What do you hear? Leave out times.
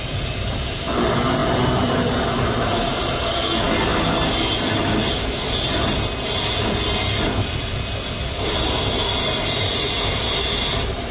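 Rotary carving handpiece with an inverted-cone bit grinding into wet fire agate.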